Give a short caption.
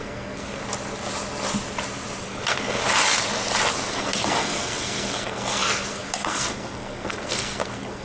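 Chopped kimchi sizzling as it is stir-fried in a pan, with repeated scraping and knocking as it is stirred.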